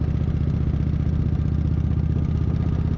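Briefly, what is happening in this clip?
Kawasaki Vulcan 900's V-twin engine running steadily with a level, unchanging pitch.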